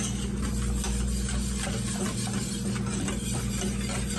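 Wire whisk beating pudding powder into milk in a metal saucepan, its wires ticking quickly and steadily against the pan as the powder is mixed in smooth.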